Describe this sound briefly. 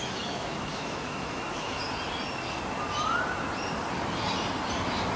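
Outdoor birdsong: birds chirping throughout.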